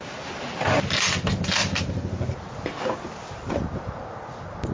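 Wooden truck-bed drawer unit and its panels being handled: a rattling rumble for about two seconds, then a few scattered sharp knocks.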